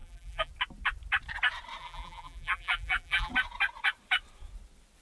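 Wild turkey calling: two runs of quick loud notes, about four a second, with a short pause between them and the second run longer.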